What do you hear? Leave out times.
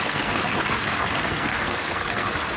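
Small mountain stream running strong over rocks, a steady rush and splash of water pouring through a narrow chute between boulders, its flow swollen by snowmelt and recent heavy rain.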